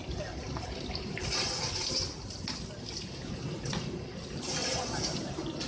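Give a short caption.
Automatic fish-filleting machine running with its water spray splashing.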